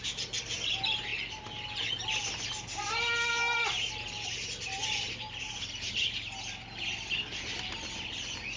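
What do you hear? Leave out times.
Pigeons flapping their wings as they land on and jostle around a hand to eat seed, over a steady background of bird chirping.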